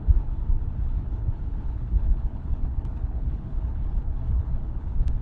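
Cabin sound of a 1994 Lincoln Town Car cruising: a steady low rumble of engine and road noise, with a few faint clicks.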